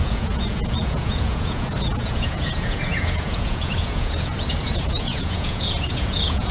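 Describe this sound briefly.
Lesser cuckoo (hototogisu) calling among the scattered calls and chirps of several other wild birds.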